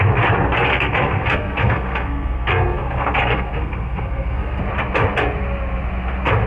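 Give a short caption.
Kobelco SK200 hydraulic excavator's diesel engine running with a steady low hum, while its bucket digs into dry, rocky soil with repeated clusters of sharp clanks, knocks and scrapes.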